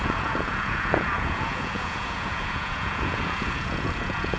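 Case tractor's diesel engine running steadily under load as it pulls a plow through the field, with scattered irregular knocks and rattles.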